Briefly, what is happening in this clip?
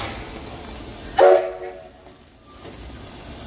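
Edison #1 steam locomotive chuffing slowly as it pulls away.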